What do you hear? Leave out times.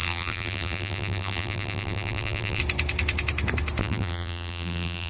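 Lawn sprinkler spraying water with a fast, even pattering rhythm over a steady low rumble.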